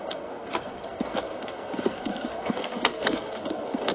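Horses' hooves clip-clopping in many irregular strikes, growing denser from about half a second in, over a steady background noise.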